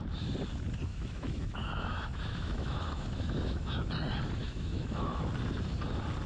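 Wind buffeting the microphone: a steady, fluttering rumble, with fainter higher sounds coming and going over it.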